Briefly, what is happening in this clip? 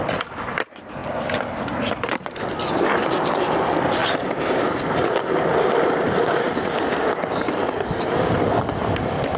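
Skateboard wheels rolling on concrete, with several sharp knocks of the board popping and landing during tricks.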